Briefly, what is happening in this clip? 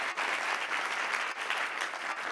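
Audience applauding at the close of a talk, the clapping slowly fading away.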